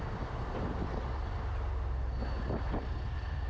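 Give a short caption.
Steady low engine rumble with scattered knocks and clanks of strap hardware as ratchet straps are thrown over the load and handled.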